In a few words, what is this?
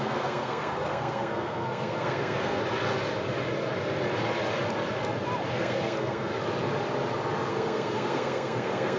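race car engines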